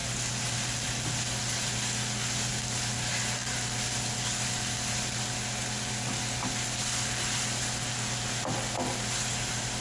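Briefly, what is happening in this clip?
Sliced red onions sizzling with a steady hiss in a ceramic-coated frying pan, with a few sharp clicks as a utensil stirs against the pan.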